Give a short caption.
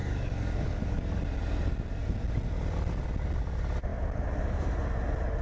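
Indian Super Chief Limited's Thunderstroke 116 air-cooled V-twin pulling away under throttle.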